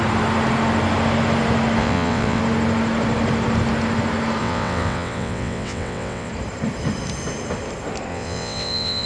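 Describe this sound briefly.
Chizu Express HOT3500-series diesel railcar running slowly through curves and points.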